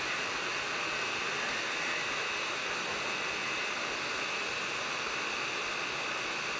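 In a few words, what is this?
hot air station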